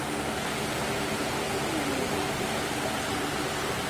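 Small waterfall splashing down over rocks: a steady rushing of water.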